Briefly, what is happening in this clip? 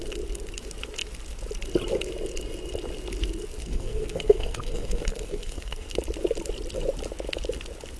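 Underwater sound through a camera.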